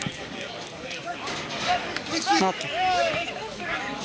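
Speech only: short calls and shouts from players and onlookers during play on an outdoor football pitch.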